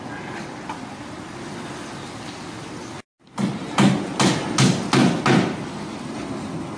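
A brief dropout in the sound, then about five sharp knocks in quick succession, roughly two to three a second, over a steady low background hum.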